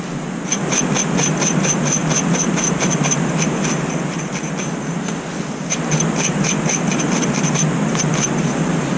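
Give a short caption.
Quick scraping strokes through thick curly hair and across the scalp, working dandruff flakes loose.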